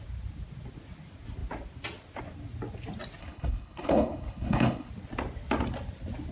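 Footsteps climbing carpeted stairs: a run of dull thumps that starts about three and a half seconds in, roughly one every half second or so, the first the loudest.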